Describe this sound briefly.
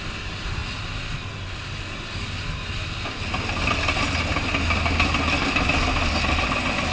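Caterpillar D6K2 dozer's diesel engine running at idle.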